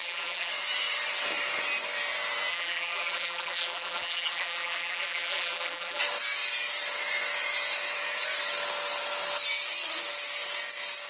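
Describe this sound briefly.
Sliding table panel saw running and cutting wood, a steady whine under the noise of the blade going through the board.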